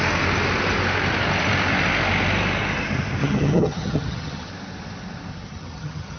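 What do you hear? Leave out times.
Heavily loaded diesel trucks passing close one after another on a steep climb, engines running under load.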